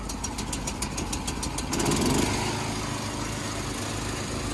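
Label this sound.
small engine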